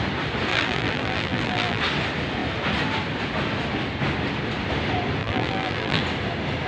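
Long freight train of covered wagons rolling past: a steady rumble of wheels on rails with repeated clacks as the wheels cross the rail joints.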